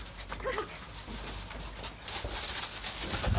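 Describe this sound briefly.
Dutch Shepherd puppies at play on gravel.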